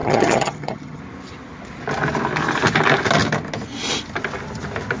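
Irregular handling noise of knocks and scraping, with one sharp knock about half a second in.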